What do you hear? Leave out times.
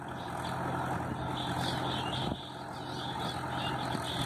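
Mahindra tractor's diesel engine running steadily under load as the tractor works a flooded paddy field with its rear implement.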